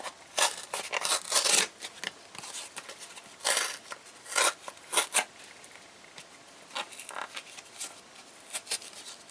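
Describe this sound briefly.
Cardboard being torn and peeled apart by hand in a series of short, irregular rips with pauses between them, to give the pieces torn, distressed edges.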